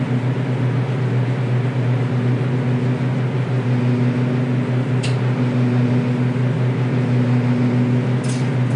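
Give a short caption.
Enclosed wheel-painting machine running with a steady low hum.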